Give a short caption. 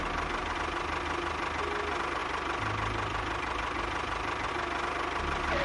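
A steady engine-like running sound.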